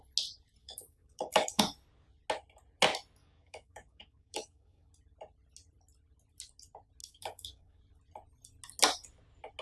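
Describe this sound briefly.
Irregular sharp clicks and knocks of plastic and metal as stand legs are screwed onto the back of a Changhong LED TV's plastic case with a small pocket-knife screwdriver.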